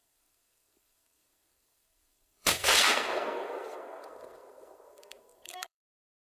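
A single gunshot from a shoulder-fired long gun about two and a half seconds in, its echo rolling away and fading over the next three seconds. A brief smaller noise follows just before the sound cuts off suddenly.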